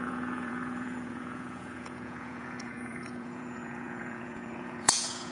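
Driver club head striking a golf ball off the tee: one sharp, loud crack about five seconds in, over a steady low hum.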